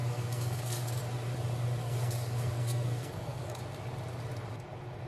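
Water at a rolling boil in a stainless steel pot as spaghetti is lowered in and stirred: a steady low rumble with bubbling hiss, easing slightly about three seconds in.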